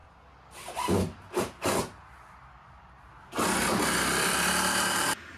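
Cordless drill running in short spurts: a brief rising spin and two quick bursts, then a louder steady run of about a second and a half that stops abruptly.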